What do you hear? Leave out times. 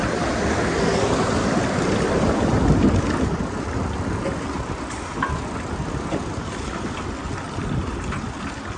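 Rushing street noise heard from a moving bicycle.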